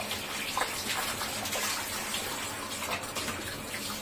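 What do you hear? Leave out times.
Handheld shower head spraying water over a cat sitting in a basin of bathwater, a steady hiss.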